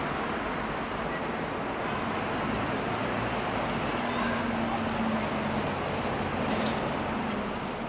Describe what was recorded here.
Recording of birds flying and squawking, various groups chattering, different vehicles driving by, engines, baby stroller over cobblestone, kids chatting, banners flying in wind attached to a rope, car door slams.